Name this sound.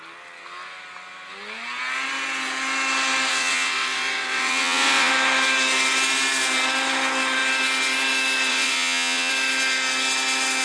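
snowmobile engine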